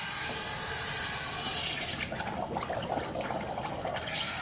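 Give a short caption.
Compressed air at about 10 psi hissing out of a Crusader 6.0 marine transmission cooler.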